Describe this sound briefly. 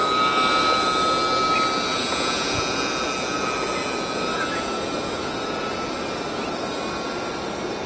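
Brushless electric motor and propeller of a UMX micro J-3 Cub RC plane whining in flight.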